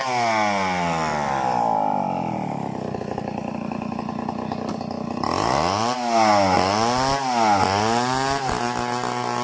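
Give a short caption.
Gasoline chainsaw running at full throttle, ripping lengthwise through a log.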